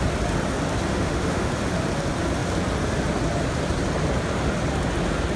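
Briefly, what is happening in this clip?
Steady, even hubbub of a crowded exhibition hall: many voices blended into one continuous wash of noise, with no single sound standing out.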